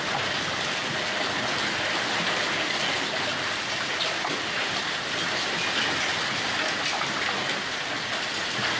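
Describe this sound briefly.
Hailstones mixed with heavy rain pelting a grass lawn and paved ground in a dense, steady clatter of small impacts.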